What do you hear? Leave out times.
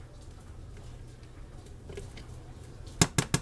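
A metal spoon tapping and scraping against the rim of a stick blender's beaker to knock mayonnaise off.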